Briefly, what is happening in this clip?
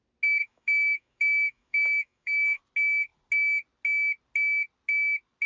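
Microwave oven beeping.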